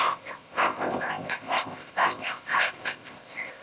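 English Bull Terrier making an irregular run of short barking and yipping noises, about three a second, as it plays in a frenzy.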